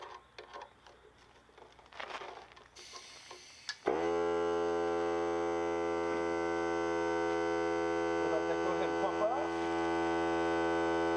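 Clatter of an air hose being coupled and handled, a brief hiss of air, then the Ryobi P739 18V cordless 1-gallon air compressor's motor and pump start about three and a half seconds in and run with a steady, loud drone until cutting off near the end.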